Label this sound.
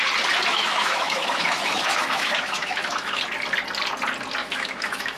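pouring slip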